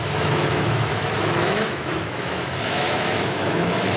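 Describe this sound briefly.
Several demolition derby car engines running and revving hard in repeated surges, their pitch rising and falling.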